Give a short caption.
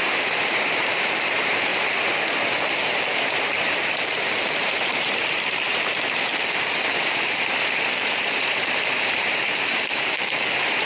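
Heavy rain falling steadily on dense garden foliage, a constant hiss of rain with now and then a sharper drop ticking close by.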